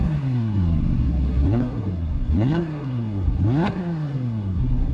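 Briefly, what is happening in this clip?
Lamborghini Huracan's V10 engine starting with a sharp flare of revs and settling to a fast idle.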